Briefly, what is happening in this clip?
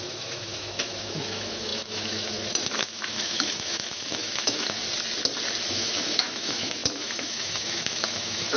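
Pork hock pieces sizzling in hot oil in a wok with sautéed garlic, onion and chili, stirred with a spatula that clicks and scrapes against the pan now and then over a steady sizzle.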